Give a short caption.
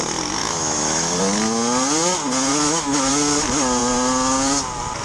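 Yamaha YZ 125 two-stroke dirt bike engine revving up and down while riding, its pitch climbing repeatedly through the gears.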